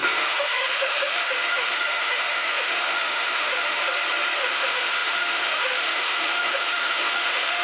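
Onan 20 HP twin-cylinder engine of a Craftsman III lawn tractor running close up with a loud, steady drone. It sets in suddenly just after the start and holds an even level throughout.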